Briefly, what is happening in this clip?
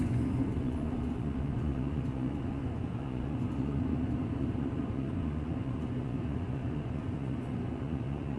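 Bus running, heard from inside the passenger cabin: a steady low rumble of engine and road noise.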